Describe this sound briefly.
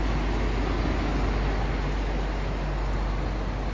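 Renault Clio learner car's engine running at low speed as it creeps through a manoeuvring course.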